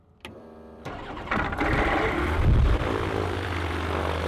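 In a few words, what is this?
aircraft engine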